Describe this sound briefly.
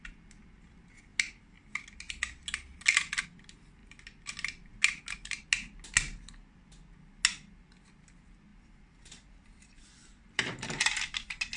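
Plastic Lego Duplo pieces clicking, knocking and rattling as they are handled and pressed together, in irregular bursts of sharp clicks with short quiet gaps between.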